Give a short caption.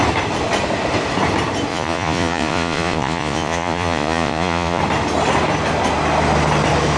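A GE CC 203 diesel-electric locomotive passing close under power.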